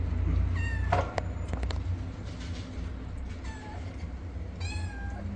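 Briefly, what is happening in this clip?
Cat meowing: three short, high meows.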